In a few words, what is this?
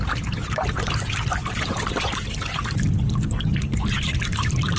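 water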